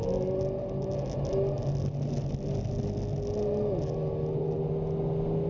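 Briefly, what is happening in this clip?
Mercedes-AMG A 45's turbocharged 2.0-litre four-cylinder engine pulling hard on a track lap, heard from inside the cabin. Its pitch climbs and falls back at each gear change, several times.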